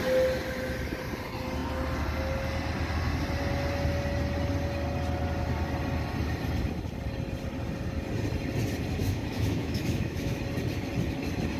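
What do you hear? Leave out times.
A State Railway of Thailand freight train of tank wagons rolling past, with steady wheel-on-rail rumble and clacking.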